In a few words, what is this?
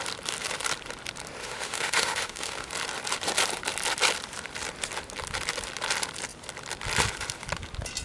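plastic packet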